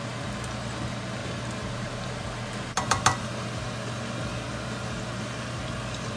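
Kitchen range hood fan running steadily with a low hum, over oil bubbling in a pot of frying chicken wings. About two and a half seconds in, metal tongs clink quickly about three times.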